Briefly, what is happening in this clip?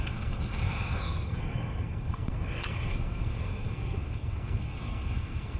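Steady low rumble of wind buffeting the microphone, with a few sharp clicks from handling the fishing rod and baitcasting reel.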